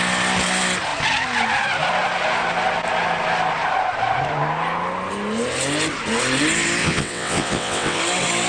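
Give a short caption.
A drift car sliding with its tyres squealing.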